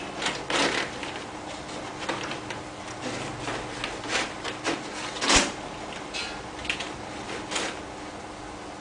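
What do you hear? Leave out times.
Thin PVC ceiling tile crackling and clicking as it is flexed and handled into a suspended ceiling grid and pressed into place.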